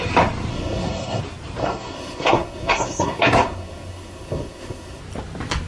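A series of irregular knocks and clacks, about eight in all, the loudest a little under three and a half seconds in.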